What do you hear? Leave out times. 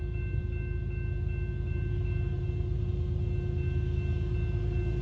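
Canadian Pacific diesel freight locomotives approaching and passing close by.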